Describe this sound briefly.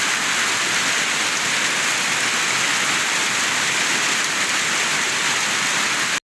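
Heavy tropical rain pouring down, a steady hiss.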